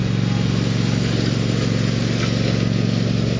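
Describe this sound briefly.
John Deere garden tractor engine running steadily under load.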